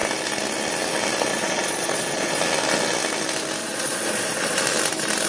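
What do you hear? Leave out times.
Electric arc welding of steel onto a Dana 44 axle housing.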